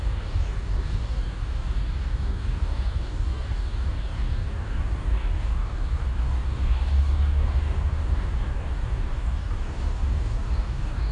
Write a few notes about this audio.
morgendliches ambiente im friedenspark, kindergartenbesucher, strassenverkehr, vögel, jogger und ein zug, soundmap: cologne/ nrw, project: social ambiences/ listen to the people - in & outdoor nearfield recordings